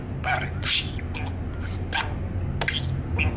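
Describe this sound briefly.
Male budgerigar's soft muttering chatter.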